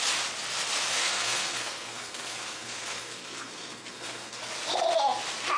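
Tissue paper rustling and crinkling as a toddler pulls it out of a paper gift bag, then a short high squeal from the toddler about four and a half seconds in.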